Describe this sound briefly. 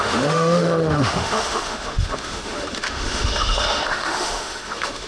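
Canoe paddle dipping and splashing in shallow creek water, with small knocks and drips.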